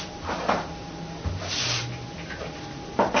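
Whiteboard marker sounds: light taps and a scratchy stroke of a marker on the board, then a few sharper plastic clacks near the end as a marker is handled at the board's tray.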